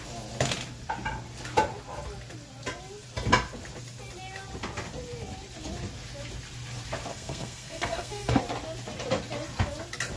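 Irregular sharp clicks and clatter, the loudest about three and a half seconds in, with faint voices in between over a steady low hum.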